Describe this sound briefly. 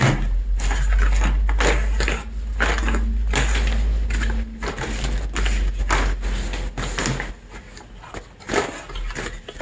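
Stiff crocodile-leather hides being lifted and shuffled on a worktable: rustling and flapping of leather with many scattered knocks and slaps.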